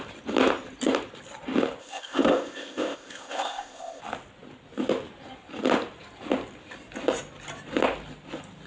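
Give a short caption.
A person eating.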